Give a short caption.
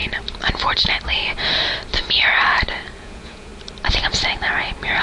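A woman whispering, talking on in soft breathy speech without voice.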